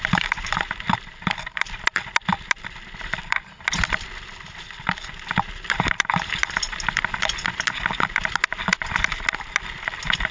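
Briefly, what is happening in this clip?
Mountain bike clattering over a rough dirt singletrack: a constant, irregular stream of knocks and rattles from the bike jolting over roots and stones, over a rough rush of tyre and riding noise.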